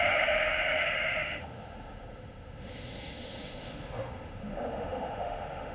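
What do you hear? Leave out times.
A man breathing audibly while holding a deep stretch.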